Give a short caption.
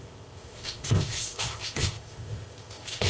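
Domestic cat making short calls.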